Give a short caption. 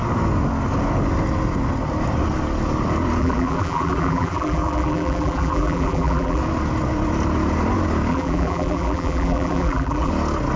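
Dirt bike engine running as it is ridden over a rocky trail, the engine note rising and falling with the throttle.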